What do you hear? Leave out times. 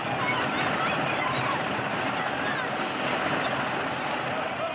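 A fire engine running as it pulls up.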